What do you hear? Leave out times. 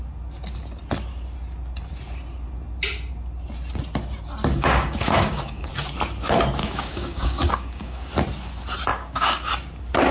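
A puzzle-mat kit being unboxed by hand: a run of knocks, scrapes and rustles as the cardboard box is handled and the felt mat, fabric storage bag and plastic-wrapped parts are pulled out.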